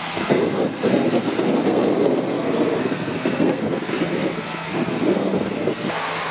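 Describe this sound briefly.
McCormick ZTX 260 tractor's engine running steadily under load as it pulls a five-furrow Kuhn Vari-Master plough through the soil.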